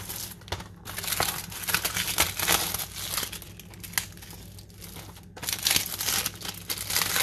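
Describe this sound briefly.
Plastic shrink-wrap being torn and peeled off a Blu-ray case, crinkling in irregular bursts, mixed with sharp clicks and taps of the hard plastic case being handled.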